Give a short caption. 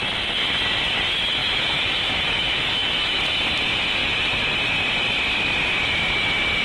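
Handheld concrete saw cutting through a concrete slab. It gives a steady high whine that wavers slightly in pitch as the blade bites into the concrete.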